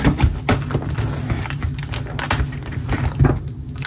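Paper rustling and crinkling with scattered light clicks and ticks: a banknote and paper envelope being handled as a $50 bill is slid into the envelope.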